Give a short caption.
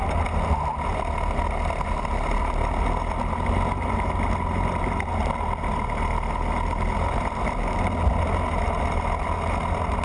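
Racing kart's engine running at speed, heard from a camera mounted on the kart, its note rising and falling a few times through the lap.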